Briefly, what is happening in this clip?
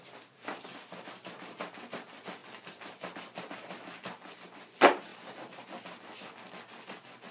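Wet, soapy felt rolled up in rubbery mesh underlayment being rolled back and forth under the palms, a quick run of rubbing, squishing strokes: the rolling stage of wet felting.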